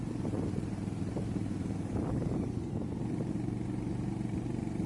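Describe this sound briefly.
Motorcycle engine running steadily at riding speed, heard from the rider's seat.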